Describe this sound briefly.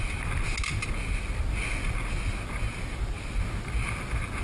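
Wind buffeting the microphone as a steady low rumble.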